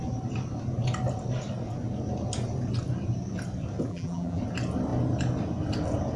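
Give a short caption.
A person eating rice and dal by hand from a steel plate: chewing with scattered sharp smacks and clicks.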